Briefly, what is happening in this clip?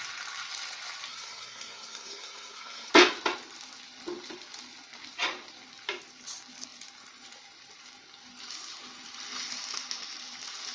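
Beaten egg with chopped onion and tomato sizzling as it is poured into hot oil in a frying pan: a steady frying hiss.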